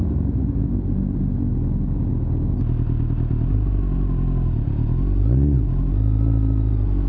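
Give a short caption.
Suzuki GSX-S1000 inline-four with an Arrow aftermarket exhaust accelerating through the gears, its pitch climbing and dropping back at each upshift.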